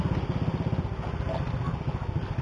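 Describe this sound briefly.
Motorcycle engine running steadily while riding, with a rapid, even exhaust pulse.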